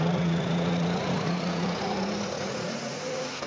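Pro stock pulling tractor's turbocharged diesel engine running hard under load, with a high turbo whine that rises steadily in pitch.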